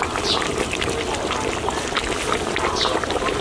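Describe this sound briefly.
Soup being ladled from a metal pot into a ceramic bowl: soft pours and scattered light clicks of the metal ladle.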